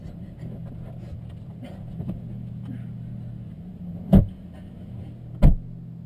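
Two car doors shut with heavy thuds, about a second and a half apart in the second half, over a faint steady low hum.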